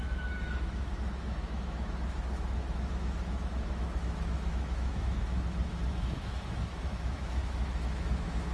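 Class 56 diesel locomotive's Ruston-Paxman 16-cylinder engine running with a steady low rumble as it approaches slowly. A brief high squeal right at the start, and a few sharp knocks near the end.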